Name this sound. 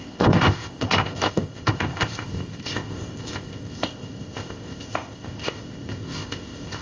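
boxes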